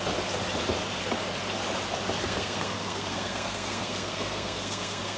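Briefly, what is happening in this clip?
Steady patter of falling water over a low steady hum.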